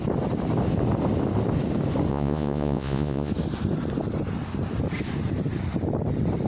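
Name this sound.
wind and surf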